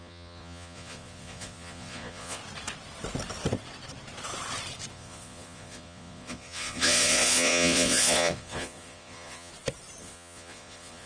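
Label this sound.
chainsaw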